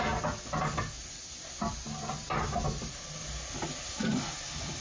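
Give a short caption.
Scattered knocks, clicks and clatter.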